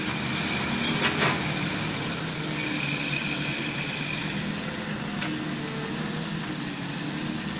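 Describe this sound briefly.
Caterpillar 324D excavator running steadily while its demolition grapple tears into a brick and block wall, with a higher whine that comes and goes as the arm works.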